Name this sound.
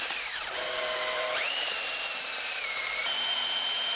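power drill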